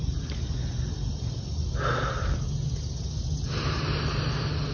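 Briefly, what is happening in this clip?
Woodland ambience: faint insect chirping over a steady low rumble.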